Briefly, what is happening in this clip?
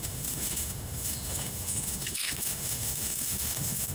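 Weimaraner puppies scrabbling and tussling on dry leaves and grass, with a light rustle and scattered small clicks and jingles from their collar tags.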